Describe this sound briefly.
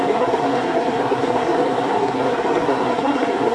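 A small motor whirring steadily with a fine, even rattle and a constant hum.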